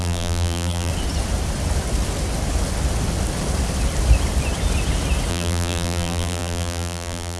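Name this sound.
stream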